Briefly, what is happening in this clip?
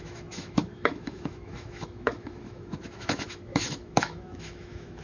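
Irregular light clicks, taps and scrapes of a protein-powder scoop and tub being handled as a scoop of powder is tipped into a blender cup, over a faint steady hum.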